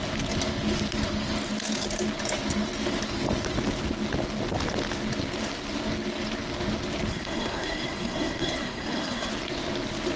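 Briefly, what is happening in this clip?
Bicycle rolling along tarmac: steady tyre and road noise, with scattered sharp clicks and knocks from the bike over bumps.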